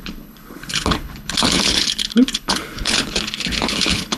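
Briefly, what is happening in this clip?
Split ring pliers working a steel split ring and covered treble hook onto a fishing lure's hook loop.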